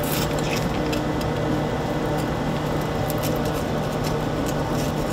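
Knife filleting a yellowtail snapper on a cutting board: faint, scattered small clicks and scrapes over a steady low hum.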